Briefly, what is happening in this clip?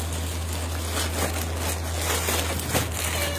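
Clear plastic garment packaging crinkling and rustling as a packaged suit is handled, in short scattered bursts over a steady low hum.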